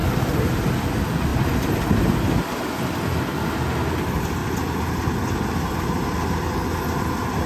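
Zoomlion FH100E rice combine harvester running steadily as it cuts and threshes rice, a continuous engine and machinery drone. It drops a little in loudness about two and a half seconds in.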